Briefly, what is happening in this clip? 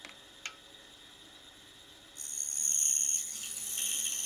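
Pegas saw cutting through a small block of buckeye wood with a fine number 9 blade, a steady rasping hiss.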